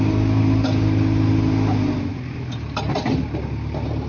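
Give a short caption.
Diesel engine of a JCB backhoe loader revving under load as it pulls a chained, sand-laden tractor trolley stuck in mud.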